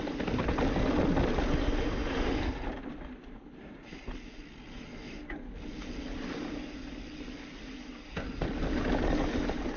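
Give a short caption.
Mountain bike being ridden over a dirt trail: tyres scraping and crunching on loose ground with rattling from the bike and a low rumble. It grows louder and fades several times as the bike speeds up and slows.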